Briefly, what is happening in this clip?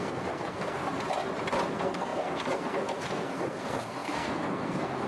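Steady factory-floor machinery din, a dense clatter of many small knocks and rattles.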